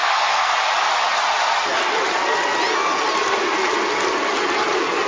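Large arena crowd applauding and cheering in a long, steady ovation.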